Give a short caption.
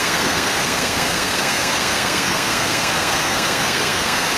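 Steady rushing of a waterfall and the white water churning below it.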